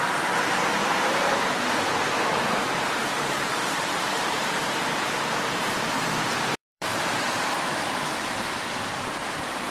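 Steady rush of road traffic noise, cutting out for a moment about two-thirds of the way through.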